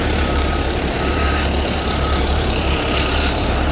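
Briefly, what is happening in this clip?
Tiller ladder fire truck's diesel engine running steadily as it reverses, with its back-up alarm beeping repeatedly over the rumble.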